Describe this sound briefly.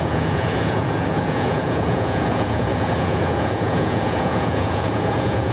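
Express train running at speed on an Indian line: the steady rolling noise of wheels on rail from its LHB coaches.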